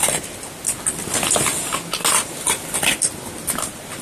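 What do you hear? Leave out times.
Jack Russell terrier crunching dry kibble: irregular quiet crunches and clicks of chewing.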